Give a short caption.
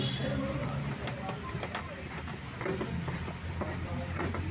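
A screwdriver clicking against the cross-head screw and trim of a car's inside door handle while the screw is undone: five or so sharp, irregular ticks.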